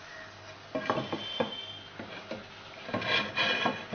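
Wooden spatula scraping and rubbing in a brass pan of dry-roasting grated coconut, in short spells about a second in and again near the end.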